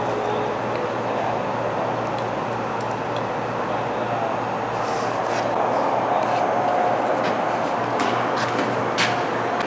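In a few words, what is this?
room noise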